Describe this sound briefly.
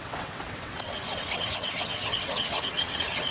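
Wire whisk beating egg yolk and oil against a ceramic bowl, emulsifying it into mayonnaise: three bouts of fast rhythmic scraping.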